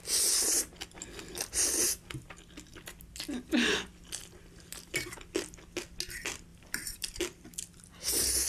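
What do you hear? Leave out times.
Spicy instant noodles being slurped and chewed close to the microphone, with a fork clinking and scraping on the plate. Several short coughs break through, set off by the chilli heat.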